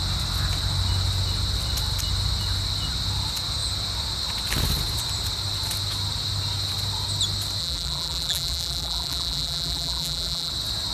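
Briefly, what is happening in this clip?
Steady high-pitched drone of an insect chorus in the forest.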